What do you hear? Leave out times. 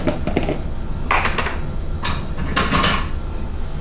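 Containers handled at a kitchen counter: a jar of Duke's mayonnaise is picked up and its screw lid twisted open. The result is a few short scrapes and clicks.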